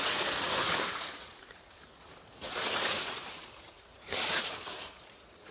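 Rustling of dry banana leaves and grass, in four loud bursts with quieter gaps between.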